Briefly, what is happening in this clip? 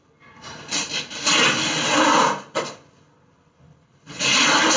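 Small kitchen knife cutting and scraping soft roasted tomatoes against a wooden cutting board: three bursts of scraping noise.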